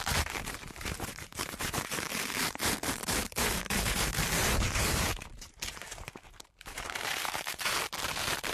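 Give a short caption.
Wide hook-and-loop (Velcro) strips being pulled apart by hand over and over: loud, crunchy crackling rips that follow one another with only brief pauses.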